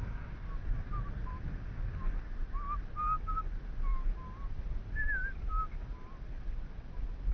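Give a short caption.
A person whistling a meandering tune in short notes, with a low wind rumble on the microphone from the moving bicycle.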